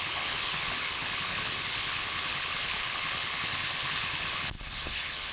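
Small parboiled potatoes sizzling steadily as they fry in hot oil in a wok, browning. A single sharp click comes a little before the end.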